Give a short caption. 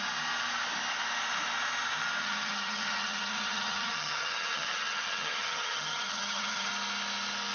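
Shapeoko CNC router cutting the final contour to free a part: the router spindle and the dust extraction on its dust shoe give a steady, loud cutting noise.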